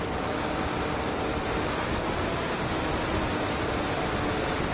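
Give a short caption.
Wind rushing over the onboard camera of a Bixler 3 RC airplane in flight, with the steady hum of its electric motor and propeller underneath.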